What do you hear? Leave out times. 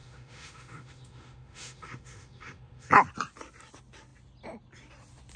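Samoyed rubbing its face in grass and rolling on its back, making scattered rustles and small dog noises.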